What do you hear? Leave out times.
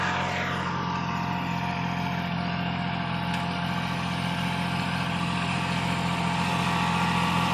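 Kubota NeoStar compact tractor's diesel engine running steadily under load while it pulls a cultivator through a field, with a thin steady whine above the engine note.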